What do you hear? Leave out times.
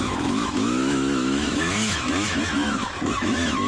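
1999 Honda CR250R two-stroke single-cylinder dirt bike engine being ridden off-road, revving up and falling back again and again as the throttle is worked.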